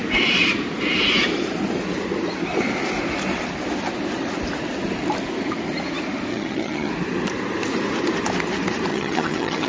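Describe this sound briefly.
Steady rushing noise of a gold highbanker's pump and running water, with a few sharp clicks.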